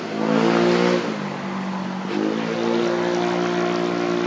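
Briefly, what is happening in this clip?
A motor vehicle's engine running.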